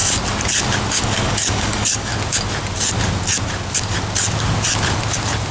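A small deadfall stick twisted in a handheld carpenter's pencil sharpener, the blade shaving off thin wood curls for tinder in short scraping strokes, about two a second.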